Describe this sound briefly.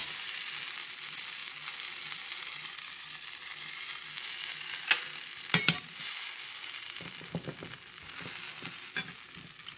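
Egg-soaked bread and cheese sizzling steadily in butter in a nonstick frying pan.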